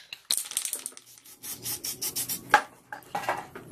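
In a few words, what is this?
pouring liquid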